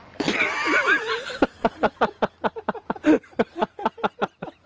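Laughter: a high, wavering cry, then a long run of quick laughing bursts at about five a second.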